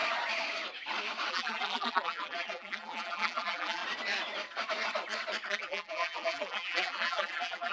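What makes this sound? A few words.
goose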